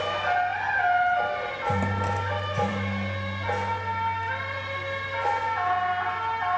Aly., Ln., Tonghua St., Da’an Dist. - temple festivals
in a small alley, temple festivals, The sound of firecrackers and fireworks
Sony Hi-MD MZ-RH1 + Sony ECM-MS907